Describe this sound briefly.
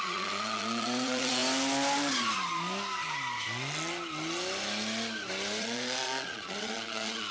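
A car engine revving hard, rising and falling again and again, while the rear tyres squeal and skid on concrete as the car drifts in circles.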